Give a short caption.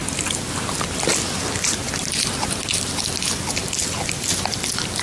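A dog gnawing and chewing a rawhide chew.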